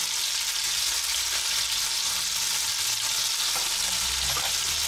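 Halved cherry tomatoes sizzling in hot fat in a cast-iron Dutch oven, a steady hiss, with a low steady hum underneath.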